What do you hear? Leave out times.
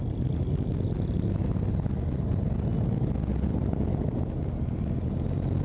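Motorcycle riding with wind rushing over the camera microphone on top of engine and road rumble.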